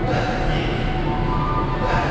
Taichung Station, Central Dist., Taichung City - Walking in the underpass
Walking in the underpass, Air conditioning noise, Street performers, Footsteps